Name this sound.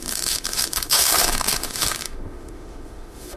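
card pack wrapper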